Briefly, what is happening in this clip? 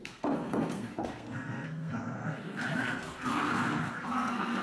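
Dogs growling continuously in play during a tug-of-war over a rope toy, a Labrador mix against a Golden Retriever puppy.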